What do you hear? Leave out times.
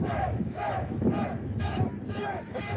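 A group of men chanting and shouting together in a quick, even rhythm, each short shout rising and falling in pitch.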